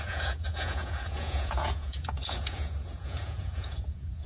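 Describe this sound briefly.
Scattered small clicks, rattles and rustles of objects being handled, over a steady low rumble inside a vehicle cabin.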